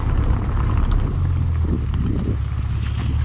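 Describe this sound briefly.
A car driving over a rough cobbled and muddy dirt road, picked up by a microphone mounted low on the outside of the car: a loud, steady low rumble of tyres and running gear with wind buffeting on the microphone.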